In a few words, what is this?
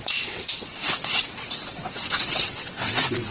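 crack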